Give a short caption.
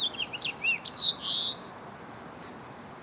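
A small songbird chirping over a steady background rush with a low hum.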